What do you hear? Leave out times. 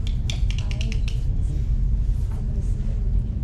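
Classroom room tone during a quiet work period: a steady low hum with scattered small clicks and taps from students working at their desks.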